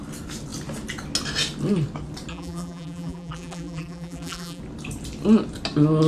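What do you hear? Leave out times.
Eating at the table: forks clicking against a tray and plate as fried chicken is picked at and chewed.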